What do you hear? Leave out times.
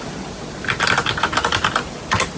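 Typing on a mechanical keyboard: several short runs of rapid key clicks, with brief pauses between them.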